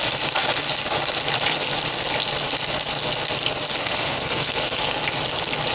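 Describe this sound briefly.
Breakfast sausage patties sizzling in their grease in a stainless steel skillet, nearly done: a quiet, steady hiss dotted with fine crackles.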